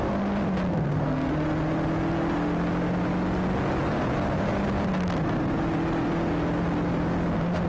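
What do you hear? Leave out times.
Nissan Sunny GTi-R rally car's turbocharged four-cylinder engine heard from inside the cabin at full stage pace, running at high revs with road noise underneath. The engine note dips and climbs back several times.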